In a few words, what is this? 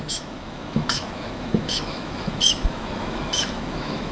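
marker pen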